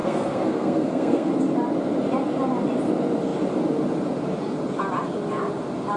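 Interior running noise of a Tokyo Metro Ginza Line 1000 series subway car in motion: a steady rumble of wheels on rail with motor hum, heard from inside the carriage.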